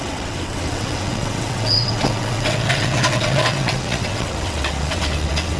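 Mini excavator's engine running steadily, its hum dropping to a lower pitch about four and a half seconds in as the boom works. Scattered knocks and scrapes come in the middle.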